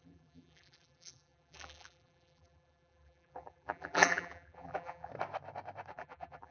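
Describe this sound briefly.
Unboxing and handling of a passive radiator.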